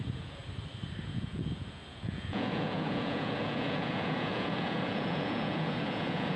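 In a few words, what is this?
noise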